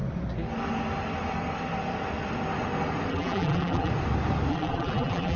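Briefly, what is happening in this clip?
Steady machine hum with a held whine throughout.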